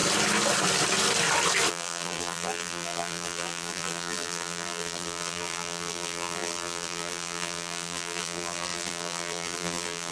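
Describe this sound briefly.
Water running steadily from a tap into a bathtub with shallow water in it.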